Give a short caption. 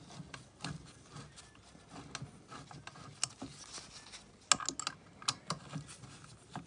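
A screwdriver backing out the long screws that hold a pocket bike's carburetor and intake manifold to its two-stroke engine, making scattered small mechanical clicks and rattles.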